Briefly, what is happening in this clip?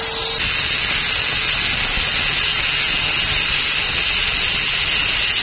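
Electric angle grinder with an abrasive disc.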